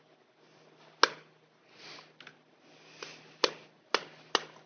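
A large heavy spoon smacking the skin of a halved pomegranate held over a stainless steel bowl, knocking the seeds out. There are about six sharp knocks: one about a second in, then a quicker, even run of about two or three a second in the second half.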